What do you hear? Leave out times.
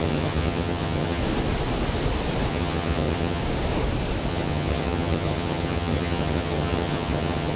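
Small stream cascading over mossy rocks into a pool: a steady, unbroken rush of running water.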